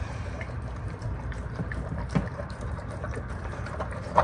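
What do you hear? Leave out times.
Dogo Argentino eating wet food of rice and meat from a stainless steel bowl: steady wet chewing and slurping, with scattered short clicks and knocks.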